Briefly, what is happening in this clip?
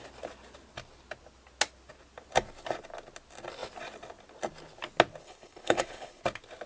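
Knife tip prying and scraping a freshly cut oak ring blank loose from its block: many irregular small clicks and scratches of steel on wood.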